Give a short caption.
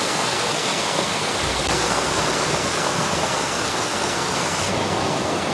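Mountain waterfall cascading over rock: a steady, loud rush of water. Its tone shifts abruptly several times.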